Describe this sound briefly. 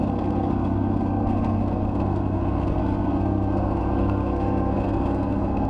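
Helio Courier's geared six-cylinder Lycoming engine and propeller running at low power as the plane taxis on a dirt strip, heard from inside the cockpit.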